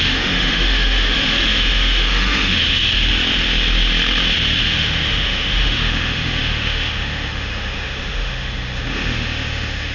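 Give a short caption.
ATV engine accelerating hard, its note climbing and dropping back several times as it shifts up.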